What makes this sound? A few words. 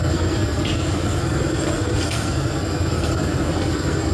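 ambient rumble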